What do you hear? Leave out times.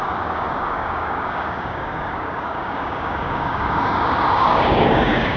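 Steady outdoor noise with a vehicle passing.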